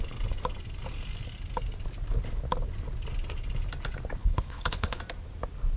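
Bicycle freewheel ratchet clicking as the bike is moved: single ticks about once a second, then a quick run of ticks a little before the end, over a low rumble.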